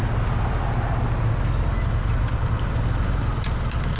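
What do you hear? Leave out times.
Boat motor running steadily at low trolling speed, a low rumble and hum.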